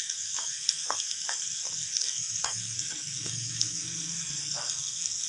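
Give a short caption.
Food sizzling steadily in a hot frying pan, with a string of short clicks and scrapes from a wooden spatula against the pan and a glass bowl as chopped vegetables are pushed in.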